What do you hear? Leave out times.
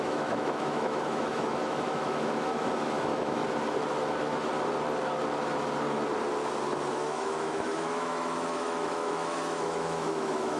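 200 hp Mercury Optimax inboard jet boat engine running steadily while the boat is under way, over an even hiss.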